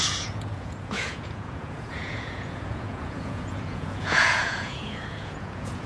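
A breathy, mouth-made 'whoosh' at the very start, mimicking a flare of flame, then a short sigh or outbreath about four seconds in, with faint background hiss between.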